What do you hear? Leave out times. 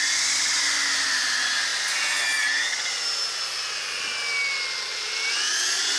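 EGO 56V cordless trimmer power head spinning a 9-inch 24-tooth brushcutter blade.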